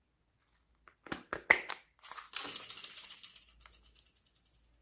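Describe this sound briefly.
Slime being squished and pulled by hand, making crackling, popping noises in a few short bursts.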